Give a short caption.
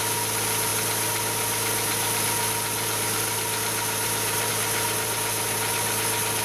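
Gleaner combine running steadily at a constant pitch while unloading harvested oats into a wagon.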